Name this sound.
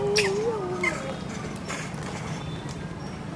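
monkey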